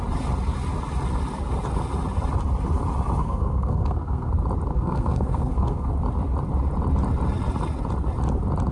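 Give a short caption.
Steady in-cabin road noise of a car driving on a snow-covered street, mostly a low rumble of tyres and engine.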